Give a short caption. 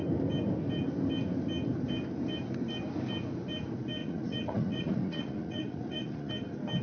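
Tokyo Metro 05 series train running through a tunnel, its low rumble easing off as it slows into the station platform.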